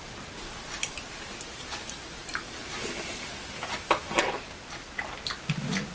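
A man chewing a mouthful of food, with faint scattered small clicks of mouth and spoon over steady room noise, and a brief low hum just before the end.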